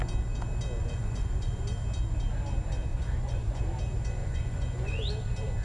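Railroad grade-crossing warning bell ringing in a steady rhythm of about four strikes a second, signalling that the gates are coming down for an approaching train, over a low rumble.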